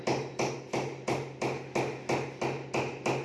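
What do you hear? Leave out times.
Hammer tapping on the edge of a PVC wall panel: a few quick taps, a short pause.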